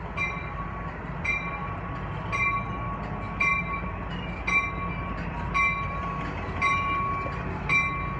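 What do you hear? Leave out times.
Amtrak passenger train pulling in beside the platform.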